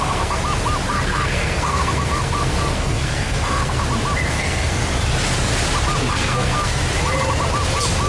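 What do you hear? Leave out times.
A bird calling repeatedly in short bursts of about five quick hooting notes, roughly seven bursts, over a steady low background rumble.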